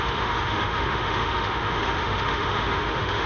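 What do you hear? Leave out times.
Tractor engines running steadily as tractors drive by, with a strong low rumble.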